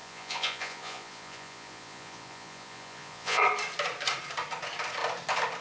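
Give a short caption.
Cat clawing and scrambling at a sisal-wrapped cat tree post.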